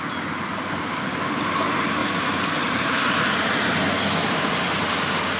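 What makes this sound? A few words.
road traffic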